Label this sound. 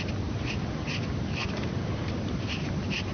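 pencil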